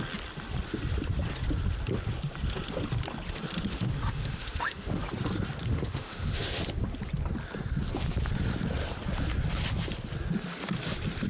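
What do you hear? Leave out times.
Wind buffeting the microphone at sea, a rumbling low noise that rises and falls.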